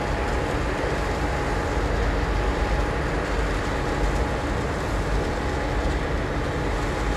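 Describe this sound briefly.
Heavy industrial machinery running with a steady drone and a constant hum.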